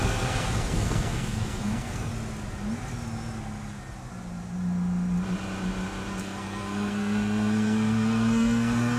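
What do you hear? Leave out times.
Porsche Boxster race car's flat-six engine heard from inside the cockpit, pulling under full throttle in fifth gear with steadily rising revs.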